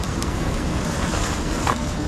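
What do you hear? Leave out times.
Steady wind buffeting the microphone, a rushing noise heaviest in the low end.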